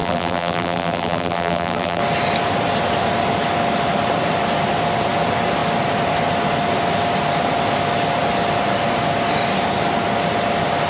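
Steady loud hiss with a constant hum-like tone, over which a few faint clicks of a knife on a wooden cutting board are heard as black trumpet mushrooms are sliced.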